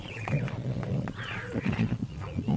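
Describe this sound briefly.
Leopards snarling and growling in a fight over a kill, a young male turning on his family. The sound comes in several harsh bursts.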